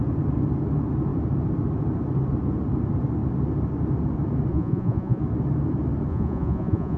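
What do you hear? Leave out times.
Steady cabin drone of a Boeing 757-300 in flight, heard from a seat beside the wing: its Pratt & Whitney PW2000-series turbofan engines and the rushing air make a low, even rumble that does not change.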